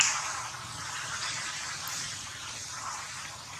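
Steady outdoor background hiss with two short clicks near the start, about a third of a second apart.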